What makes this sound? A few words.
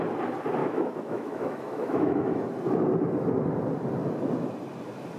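thunder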